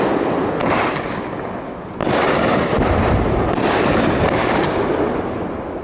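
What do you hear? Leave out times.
A 16-shot, 32-break consumer fireworks cake firing: shell after shell launching and bursting in a dense, near-continuous run of bangs and crackle.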